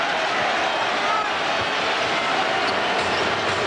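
Arena crowd making a steady din of many voices during live play, with a basketball bouncing on the hardwood court.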